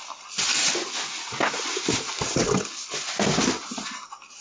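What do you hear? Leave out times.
Bubble wrap and plastic packaging rustling and crinkling as a heavy hard drive is lifted out of a cardboard box.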